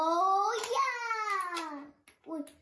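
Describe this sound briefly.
Sharp plastic clicks and knocks from a toy finger-flick basketball launcher shooting small balls at a mini hoop, with two drawn-out wordless 'ohh' exclamations.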